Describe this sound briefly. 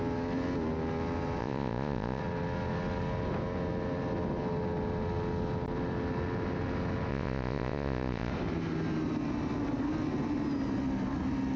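Ducati 1199 Panigale S's 1198 cc Superquadro V-twin at racing speed, heard onboard: revs climb with quick upshifts and hold high.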